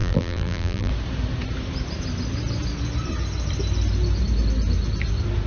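A bird gives a high, rapid trill lasting about three and a half seconds, over a steady low outdoor rumble. A single sharp knock sounds just after the start.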